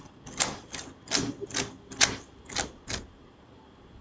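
Computer keyboard keys being tapped: about nine irregular keystrokes over roughly three seconds, then stopping.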